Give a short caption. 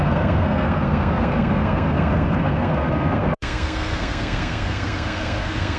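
Airbus A330-243 jet airliner's Rolls-Royce Trent 700 turbofan engines running as a loud, steady rumble on the runway.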